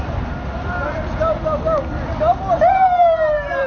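Fire engine siren sounding a quick run of short rising-and-falling chirps, then a long tone sliding down in pitch near the end, as the apparatus moves off on a call.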